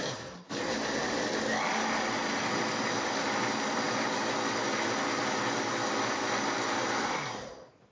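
Electric hand blender running in its mini-chopper bowl, puréeing cooked asparagus with fresh cheese. It stops for a moment just under half a second in, restarts, rises in pitch about one and a half seconds in, then runs steadily and cuts off near the end.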